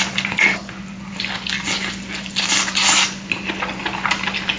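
Close-up wet eating sounds of a person biting and chewing king crab meat coated in cheese sauce, in a few short bursts, the loudest about three seconds in. A faint steady hum lies underneath.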